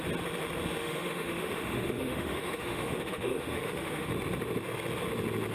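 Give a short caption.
Hexacopter's six electric motors and propellers humming in flight, heard from a camera mounted on the craft itself. The pitch shifts up and down as the throttle changes.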